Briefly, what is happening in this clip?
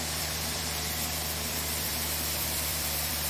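Large band sawmill running steadily, a loud unchanging low machine hum.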